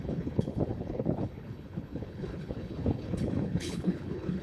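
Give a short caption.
Coal train cars rolling past close by: a steady rumble of steel wheels on the rails, broken by irregular sharp clacks and clanks.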